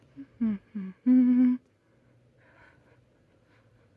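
A voice humming: a few short notes, then one steady held note, stopping just under two seconds in.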